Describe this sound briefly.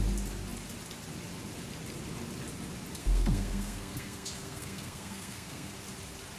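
Steady rain, with scattered drips and patters, over a looped soundtrack.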